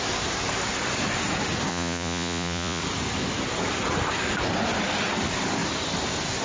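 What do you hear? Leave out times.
High-pressure car-wash wand spraying water in a steady hiss, with a faint steady hum underneath.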